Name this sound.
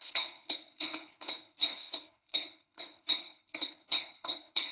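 spoon in pan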